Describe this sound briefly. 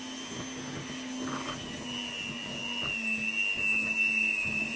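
Electric hand mixer running at low speed, its beaters churning flour into a thick cake batter, with light knocks of the beaters against the bowl.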